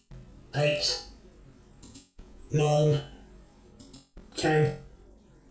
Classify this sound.
Speech > Solo speech